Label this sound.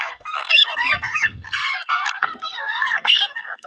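parakeet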